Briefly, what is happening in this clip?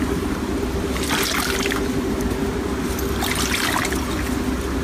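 Legs wading slowly through shallow stream water.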